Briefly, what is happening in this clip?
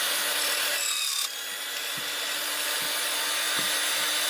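Silca 007-A portable key duplicator running steadily, its motor humming while the cutter mills a key blank held in the carriage.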